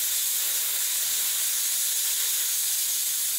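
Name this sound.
gas can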